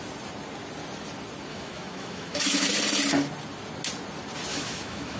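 Industrial lockstitch sewing machine running in one short burst of just under a second, about two and a half seconds in, stitching bias tape slowly and carefully. A single click follows about a second later.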